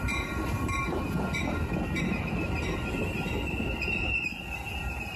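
Metra bilevel commuter cars rolling past close by, with a low rumble and regular clicks in the first couple of seconds. A high, steady squeal from the running gear grows stronger, then drops back with the overall loudness about four and a half seconds in.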